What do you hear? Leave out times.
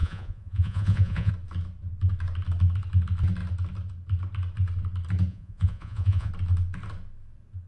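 Fast typing on a computer keyboard in bursts of clattering keystrokes.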